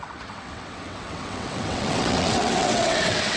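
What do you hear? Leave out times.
A passenger train of DB Intercity coaches passes close by at speed.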